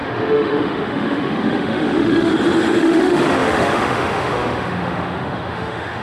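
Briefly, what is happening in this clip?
Transport for Wales diesel multiple-unit train running alongside the platform.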